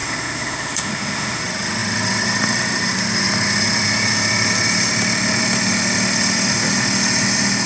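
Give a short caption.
Universal AC/DC motor of a vintage Hoover Constellation vacuum cleaner running on a 9-volt battery held to its plug: a steady whine over a low hum.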